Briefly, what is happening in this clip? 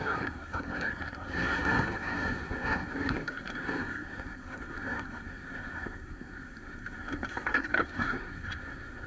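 Wind and water around a small fishing boat, with rustling and knocks of gear and gloved hands being handled on board.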